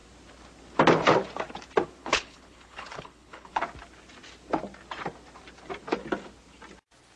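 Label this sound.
barrels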